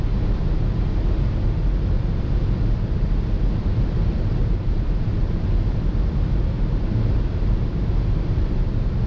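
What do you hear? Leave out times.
Cabin noise of a 2016 VW Tiguan at close to 190 km/h near its top speed: a steady, loud blend of wind, tyre and engine noise as the car slowly keeps gaining speed.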